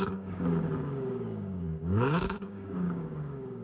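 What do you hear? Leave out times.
A 2016 Jaguar F-Type S's supercharged V6 idles with its exhaust valves open.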